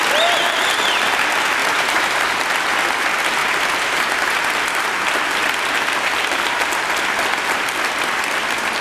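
Large audience applauding steadily, easing off slightly near the end.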